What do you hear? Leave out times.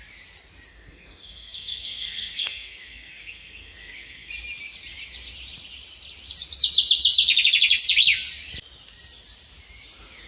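Woodland songbirds singing.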